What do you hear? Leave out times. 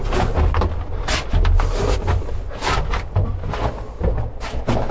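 Irregular footsteps crunching and scuffing on loose rock and gravel inside a mine tunnel, with many small clicks and knocks.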